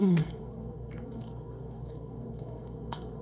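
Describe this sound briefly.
A person eating seafood with their fingers: sucking and licking seasoning off the fingers and chewing, with faint wet lip smacks and clicks.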